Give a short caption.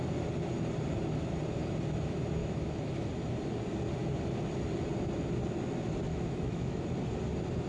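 Steady engine and road noise inside the cab of a 2013 Ram 3500 pickup with the 6.7 Cummins turbo diesel, driving along.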